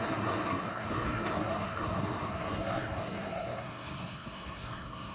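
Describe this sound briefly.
Power tools working steel in several short clips.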